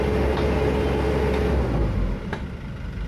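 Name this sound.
truck engine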